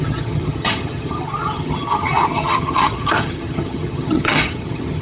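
Knife and bell pepper knocking on a cutting board during chopping: a few sharp knocks, the loudest about four seconds in, with light rustling in between.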